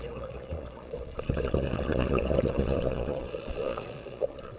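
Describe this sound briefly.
Underwater ambience of a scuba dive.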